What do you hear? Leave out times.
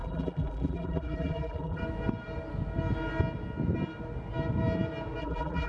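Horn of a WDP4D diesel locomotive sounding loud, long blasts with a few short breaks over a low rumble.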